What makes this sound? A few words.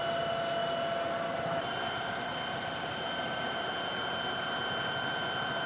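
fire engine pump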